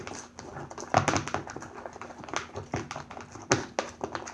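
A utensil stirring a thick mix of white glue, shaving cream and black glitter in a plastic tub, with irregular clicks and knocks against the tub's sides.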